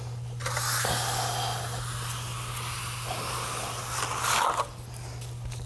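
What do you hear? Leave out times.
Steel finishing trowel scraping across freshly laid trowel-grade urethane concrete under heavy pressure, in three long strokes with pauses between.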